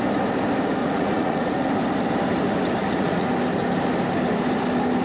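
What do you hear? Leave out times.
Diesel engine of a Godwin CD500M Dri-Prime mining dewatering pump set running at a steady speed, with a steady whine over the engine noise.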